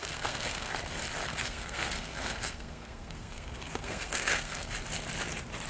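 Paper tissue rubbing and crinkling against a glass microscope slide as old oil is wiped off it, in faint uneven strokes.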